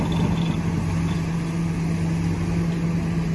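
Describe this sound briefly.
A heavy construction machine's diesel engine running at a constant speed, a loud, steady low hum that does not rise or fall.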